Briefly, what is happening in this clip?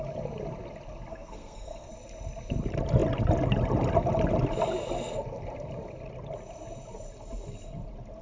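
Scuba diver breathing through a regulator underwater.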